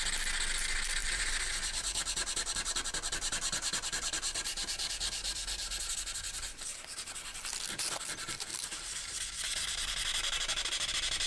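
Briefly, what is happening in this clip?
Straight razor blade being hand-sanded with abrasive paper against a workbench to take out rust pitting.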